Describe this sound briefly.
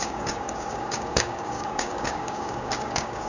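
A tarot deck being shuffled by hand: a run of quick, irregular card clicks and flicks.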